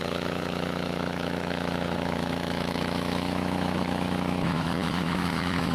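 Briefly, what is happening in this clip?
Honda iGXV800 V-twin engine of a Stella URS100 tracked remote-controlled rotary mower running hard while the mower cuts through bracken.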